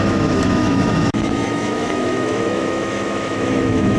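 Ultimaker 3D printer running: its motors whine in low tones that rise and fall in pitch as the print head moves, over a steady high-pitched fan hum. There is a brief break with a click about a second in.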